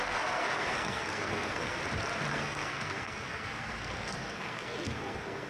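Concert-hall audience applauding, loudest at the start and slowly dying away.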